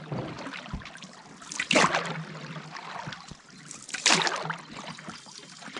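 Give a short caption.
Canoe paddle strokes.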